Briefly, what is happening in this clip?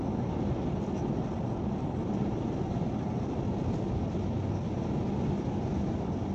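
Steady road noise inside a moving car at highway speed: an even rumble of tyres and engine with no breaks, and a few faint ticks over it.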